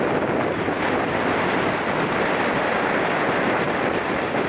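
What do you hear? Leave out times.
Steady wind rush over the microphone of a camera mounted on a Sinnis Stealth 125 motorcycle riding at road speed, mixed with the bike's running and road noise.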